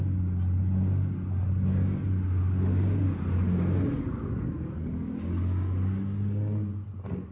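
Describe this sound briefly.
Semi-truck's heavy diesel engine running loud and deep as the truck pulls away, with a steady low drone.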